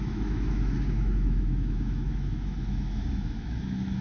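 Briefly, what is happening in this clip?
Road traffic.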